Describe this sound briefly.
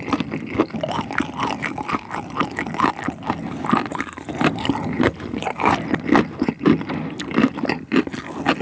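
Close-miked chewing of sauced fried chicken.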